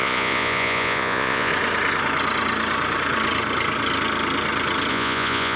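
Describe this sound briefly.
Farmtrac Champion tractor's diesel engine running steadily under load in a tractor tug-of-war.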